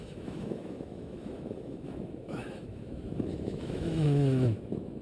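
A sled hissing and scraping over packed snow as it slides down a trail, with wind on the microphone. About four seconds in, a voice calls out once, falling in pitch, for most of a second.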